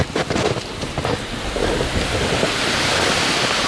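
Boots crunching on hard snow with a few distinct steps, then a steady hiss of snow and wind that builds over the last couple of seconds.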